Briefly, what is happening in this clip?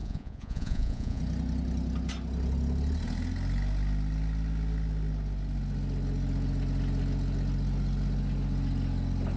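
Hyster RC150 forklift's six-cylinder gasoline engine running under load as the truck is driven and the forks are worked, its speed rising and falling several times.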